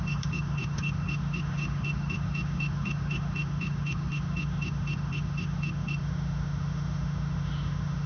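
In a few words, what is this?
beeping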